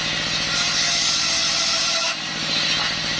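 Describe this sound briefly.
Belt-driven circular saw bench ripping waru wood, its stationary engine running steadily underneath.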